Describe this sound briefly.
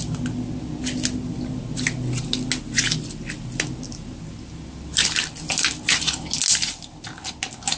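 Clear slime being kneaded, folded and stretched by hand as blue pigment powder works into it, giving sharp sticky pops and clicks.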